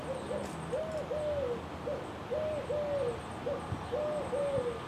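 A dove cooing a repeated three-note phrase, a short note then two longer arched notes, about every second and a half, over a faint low rumble.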